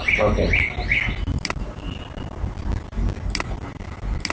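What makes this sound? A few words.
mouse click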